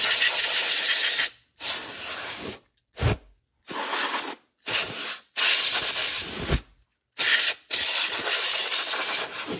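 Compressed air hissing out in repeated bursts, some a fraction of a second and some about two seconds long, separated by short gaps, blowing dust out of an old reel-to-reel tape deck.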